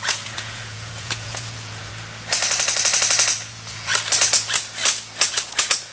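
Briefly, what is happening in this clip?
Airsoft rifles firing in a woodland skirmish: scattered single shots and short strings of shots.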